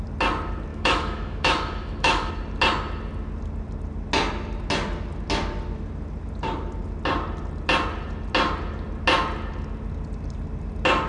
water drips from a hydrant, positioning of a steel girder by using an excavator, some welding
the city, the country & me: november 1, 2013